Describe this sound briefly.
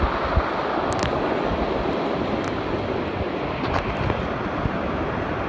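Open sea water rushing and splashing around a boat, with wind buffeting the microphone as a low rumble.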